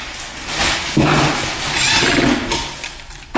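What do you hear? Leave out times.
Cordless drill/driver driving small screws into the soft wood of a drawer box to fix an outlet plate, in about five short spurts with quieter handling between them.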